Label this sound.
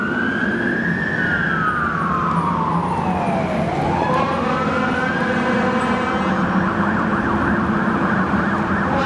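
fire engine siren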